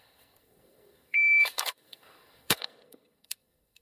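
Shot-timer start beep, a couple of quick clicks right after it, then a single pistol shot from the Atlas Gunworks Athena Tactical 2011 about a second and a third after the beep, a timed draw-and-fire from the holster.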